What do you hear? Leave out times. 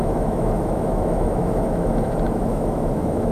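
Inside the cabin of a Skoda Octavia RS with the 2.0 TDI four-cylinder diesel, the engine runs with tyre and road noise as the car slows down.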